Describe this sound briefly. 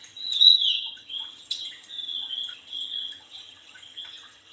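Male Javan grey-throated white-eye singing actively.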